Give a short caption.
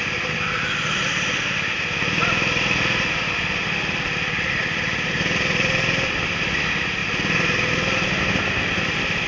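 Kart engine running under way, heard from a helmet-mounted camera, its pitch shifting a little with the throttle.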